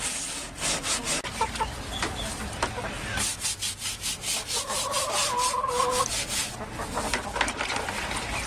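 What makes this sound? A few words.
scraping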